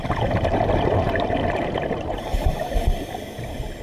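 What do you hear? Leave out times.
Scuba diver breathing through a regulator underwater: short inhalation hisses and longer bursts of exhaled bubbles.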